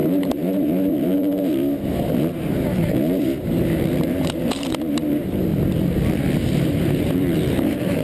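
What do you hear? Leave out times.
A motocross bike's engine, close up from the bike itself, revving hard under race load: its pitch climbs and drops again and again as the rider accelerates, shifts and backs off through the gears.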